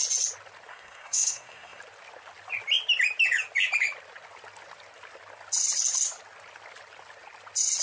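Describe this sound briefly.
Female Pekin robin (red-billed leiothrix) calling, a lure call for males.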